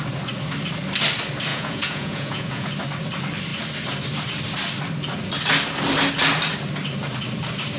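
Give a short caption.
Forging power press running with a steady machine hum.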